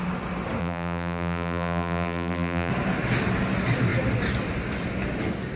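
Street traffic noise: a vehicle engine's steady low hum under road noise, swelling a little about midway.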